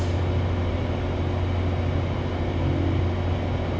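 Steady low hum with faint hiss: the background noise of a small room picked up by the microphone, with nobody speaking.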